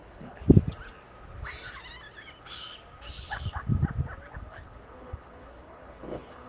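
Outdoor bush ambience with a steady faint insect buzz. A sharp low thump comes just under a second in, and a few short high scratchy sounds and low thuds follow between about two and four seconds in.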